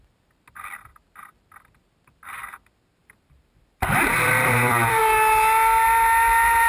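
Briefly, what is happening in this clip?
Onboard sound of a ProBoat Voracity RC speedboat's brushless electric motor whining at speed over the hiss of spray, its pitch sliding down and back up as the throttle is eased and opened.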